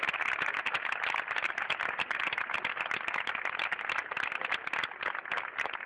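Crowd applauding: many people clapping at once in a dense, continuous patter.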